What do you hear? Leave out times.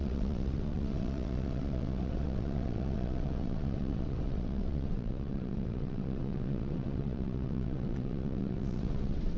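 Drive-thru automatic car wash machinery running, a loud steady rushing noise over a low hum.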